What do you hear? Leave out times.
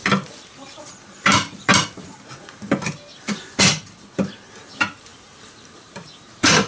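Steel tyre irons clanking and scraping against a tractor wheel's steel rim as it is levered out of the tyre: irregular metal knocks and clinks with short pauses between.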